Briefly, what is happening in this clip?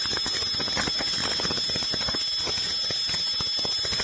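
Industrial machine running continuously: a fast, even clatter with a constant high-pitched whine over it.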